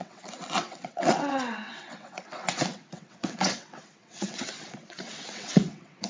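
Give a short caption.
Hands picking and pulling at the flaps and packing tape of a cardboard shipping box: scattered scrapes, taps and rustles of cardboard.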